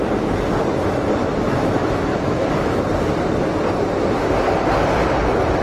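Pyongyang Metro train running in its deep tunnel, heard from inside the carriage: a steady, loud rolling noise of the wheels on the rails.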